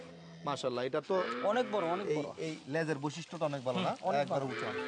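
A Friesian dairy cow mooing once at the start, a steady held call of about a second. Voices talking take over from about half a second in.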